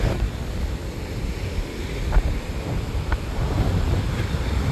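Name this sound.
ocean waves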